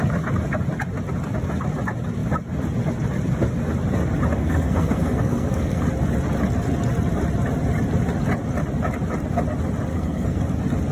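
Mobile jaw crusher running under load: a steady, heavy engine-and-machinery drone, with scattered cracks and knocks as rock is broken between the jaw plates.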